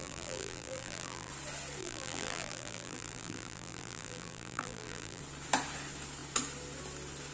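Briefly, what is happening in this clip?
Diced potatoes frying in oil in a nonstick kadai, with a steady sizzle under a metal spoon stirring and scraping them. Sharp knocks of the spoon against the pan come now and then.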